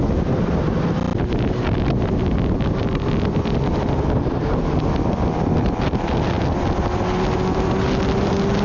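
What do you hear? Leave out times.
Kawasaki Ninja ZX-10R's inline-four engine running under way, its note climbing slowly and steadily, with a constant rush of wind noise on the microphone.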